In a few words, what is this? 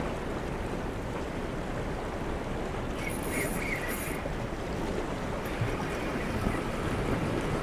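ocean waves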